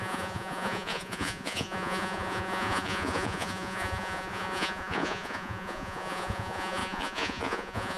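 Skateboard with Independent 144 trucks rolling on concrete, with a series of sharp clacks as the board is popped, flipped and lands during a nose manual nollie flip attempt.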